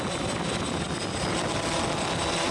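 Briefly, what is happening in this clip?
DJI Phantom quadcopter's propellers and motors whirring steadily, heard close up from the drone's own camera.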